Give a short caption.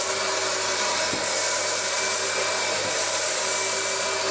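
Carpet steam-cleaning machine's suction motor running steadily with a constant high whine while its hand tool is worked over stair carpet, with scattered light clicks.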